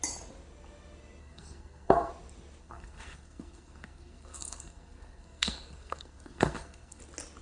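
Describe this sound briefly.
Close-up mouth sounds of eating grilled chicken by hand: chewing and biting, with scattered sharp clicks and knocks.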